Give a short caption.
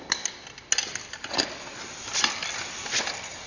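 Old floor pump being worked by hand to inflate a flat bicycle tyre.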